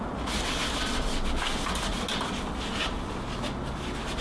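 Hand rubbing and wiping a computer part during cleaning: irregular scratchy rubbing with a few light clicks.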